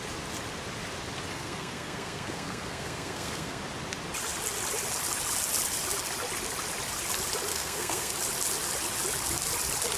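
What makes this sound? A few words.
creek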